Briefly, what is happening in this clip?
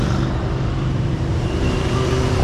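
Motorcycle engine pulling hard.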